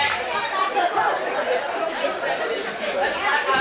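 Indistinct chatter: several voices talking over one another, with no clear words.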